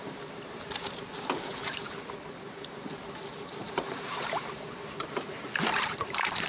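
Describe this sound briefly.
Water lapping and sloshing against the hull of a small rowboat.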